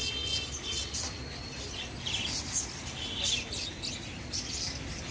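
A caged flock of budgerigars chirping and chattering, many short high chirps and brief trills overlapping throughout, over a steady low rumble.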